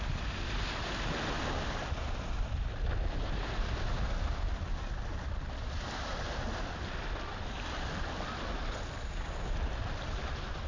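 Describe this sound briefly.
Steady rushing noise on the microphone.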